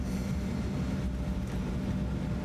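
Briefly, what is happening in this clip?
Cabin noise inside an Embraer E170 jet airliner taxiing on the ground: a steady hum with a constant low drone from its GE CF34 turbofan engines at taxi power and the cabin ventilation, with a few faint ticks.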